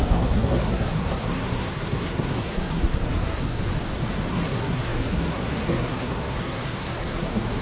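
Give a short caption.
Steady rain with rolling thunder.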